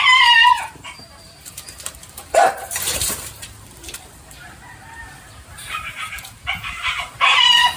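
A dog whining in short high cries, excited at a rat in a wire cage trap, with a sharp clank about two and a half seconds in as it strikes the cage. More cries come near the end.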